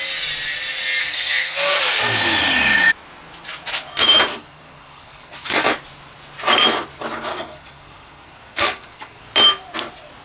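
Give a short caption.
A power grinder running on metal.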